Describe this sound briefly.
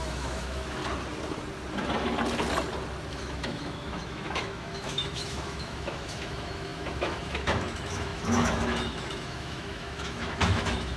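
Excavators' diesel engines running while their buckets scrape through and drop broken concrete rubble, with repeated clanks and knocks of concrete and steel.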